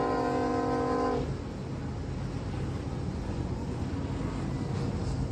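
A diesel freight locomotive's multi-chime air horn sounds a chord that cuts off about a second in. After it, the rumble of the passing freight train's locomotives and cars carries on.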